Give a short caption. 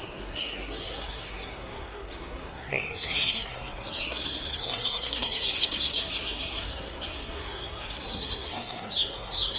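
Forest birdsong: several songbirds singing and chirping in overlapping phrases of quick chirps and trills, coming and going throughout.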